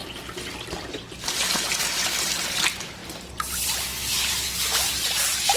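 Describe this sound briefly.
Water spraying from a hose into a large stainless steel bowl of red adzuki beans to wash them.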